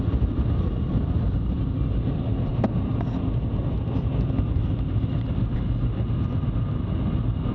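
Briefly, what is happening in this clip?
Steady loud rumble inside the cabin of the Shanghai Maglev train cruising at its top speed of about 431 km/h, with a faint steady whine over it.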